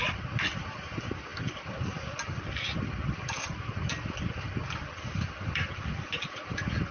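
A fork tapping and scraping on a ceramic plate while noodles are twirled: a few sharp, irregular clicks over a steady low rumble.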